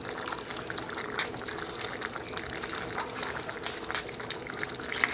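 Spoon stirring a thick, simmering onion curry gravy in a stainless steel pan: continuous wet sloshing with many small clicks of the spoon and bubbles.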